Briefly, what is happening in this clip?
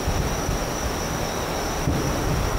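Steady high chirring of night insects, with a few distant dull booms of fireworks.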